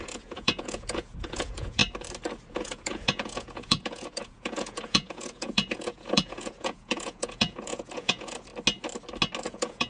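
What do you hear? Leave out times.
Ratchet wrench clicking in quick back-and-forth strokes, loosening the fasteners that hold a Thetford Style II toilet's porcelain bowl to its plastic base.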